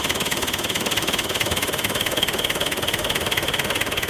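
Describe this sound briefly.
Fordson Power Major tractor's four-cylinder diesel engine running steadily with a fast, even clatter.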